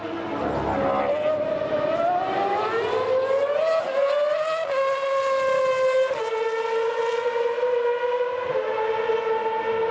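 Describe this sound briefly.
Red Bull Racing Formula 1 car's 2.4-litre Renault V8 screaming at high revs, its pitch climbing as it accelerates up through the gears, with quick upshifts heard as small steps in pitch.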